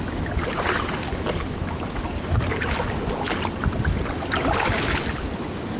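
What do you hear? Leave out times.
A paddle dipping into river water in a few soft, irregular splashes, over steady outdoor ambience with wind on the microphone.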